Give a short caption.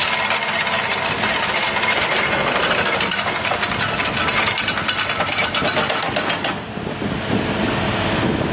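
An excavator-mounted vibro hammer working steel sheet piles over the excavator's diesel engine, a loud, steady, low droning hum.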